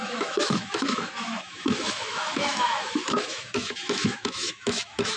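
Metal spoon scraping and knocking around the inside of a plastic bucket, scooping its contents out into a steel pot, in irregular clicks and scrapes.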